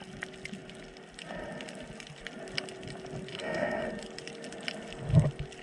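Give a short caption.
Water sloshing and gurgling around a snorkeler's camera.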